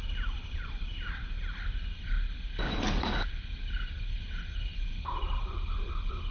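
A single bow shot about two and a half seconds in: a brief, sharp burst of the bowstring's release and the arrow's flight, ending in a second click as the arrow strikes the target.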